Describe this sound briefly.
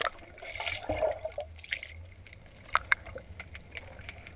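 Muffled underwater sound from a diver's camera: water gurgling over a steady low rumble.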